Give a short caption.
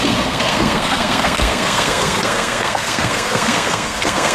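Dogs splashing into shallow river water and swimming out: a steady wash of sloshing water with many small sharp splashes throughout.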